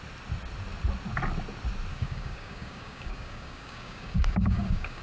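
Whitewater river running, with water slapping against the plastic kayak's hull in irregular low thumps. About four and a half seconds in comes a louder splash with a few sharp knocks.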